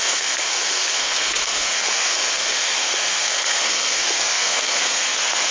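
Steady even hiss with a few sharp ticks, the loudest about one and a half seconds in.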